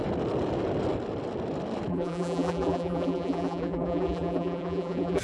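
Wind buffeting the microphone, a steady low rush. Near the end it cuts abruptly to a brighter rustling with scattered knocks.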